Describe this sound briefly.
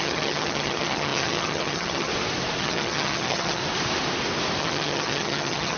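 A thick stream of grain mash pouring and splashing into a fermenting vat, a loud steady rushing.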